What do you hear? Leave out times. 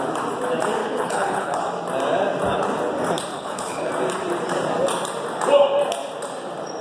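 Table tennis ball being hit back and forth in rallies: a run of sharp, irregular clicks of the celluloid ball off paddles and table tops, echoing in a hall.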